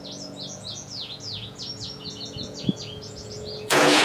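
A songbird sings a run of quick, high chirping notes. Then, near the end, a single loud shot from a 5.56 rifle rings out and echoes away.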